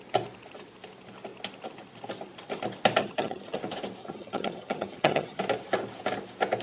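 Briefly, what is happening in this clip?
A small hand tool and hardware clicking, scraping and clattering against a plastic gauge cluster as ground lugs are fastened to its circuit board.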